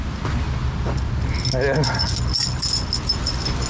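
Metal chain dog lead jangling in a run of small clinks through the second half, over a low rumble.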